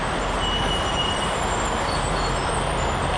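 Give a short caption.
Heavy rain pouring onto a street, a loud steady hiss, mixed with traffic driving on the wet road.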